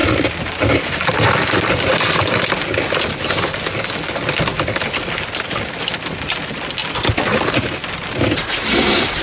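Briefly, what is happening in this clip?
Plastic snack bag crinkling and rustling as honey mustard pretzels are taken out and eaten, with scattered crunches and clicks.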